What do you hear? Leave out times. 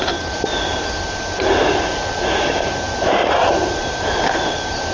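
Footsteps on a snowy, rocky forest trail: scattered short crunches and knocks.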